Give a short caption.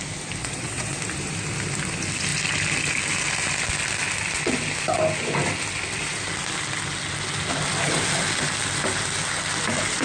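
Sliced onions sizzling in hot oil in a non-stick frying pan, with a few scrapes and clicks of a metal spatula stirring them.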